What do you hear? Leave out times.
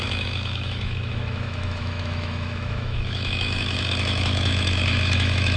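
Stihl MS 500i fuel-injected two-stroke chainsaw cutting through a sycamore trunk.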